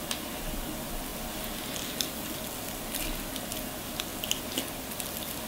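Hands squeezing pork-stuffed bitter melon halves back together: faint squishes and a few light clicks over a low room hum.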